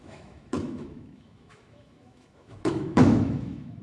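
Heavy thuds of bodies and feet hitting tatami mats during aikido throws: one thud about a second in, then two more close together near the end, the last the loudest, ringing on in the large hall.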